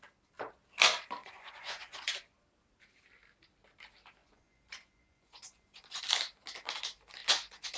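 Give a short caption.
A cardboard SSD retail box and its packaging being handled: irregular rustling, scraping and crinkling as the box is opened and its paper inserts and bagged drive are taken out.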